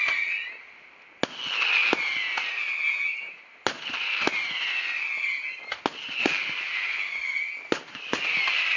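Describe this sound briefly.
Daytime fireworks.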